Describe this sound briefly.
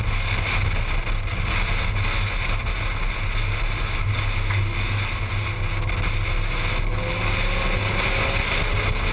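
Ford Mustang's engine running at speed on a track, heard through a camera mounted outside the driver's door and mixed with heavy wind and road rush.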